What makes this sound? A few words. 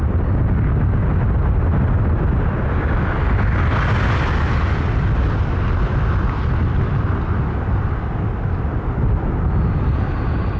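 jet engine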